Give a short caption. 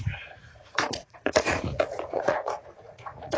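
Rustling fabric and scattered light knocks and clicks as a person moves about on a blanket-covered floor handling a cloth.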